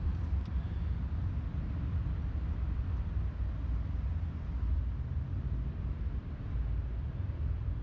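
Steady low rumbling outdoor noise with an even hiss above it.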